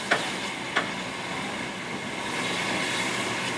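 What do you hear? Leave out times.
Steam locomotive, an LMS Jubilee, making a steady hiss while it stands or turns on a turntable.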